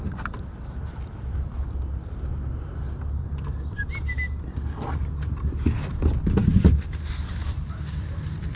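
A puppy's paws tapping and scraping on weathered wooden ramp boards, scattered short knocks over a low steady rumble, with a louder thump about six seconds in. A short high chirp sounds about four seconds in.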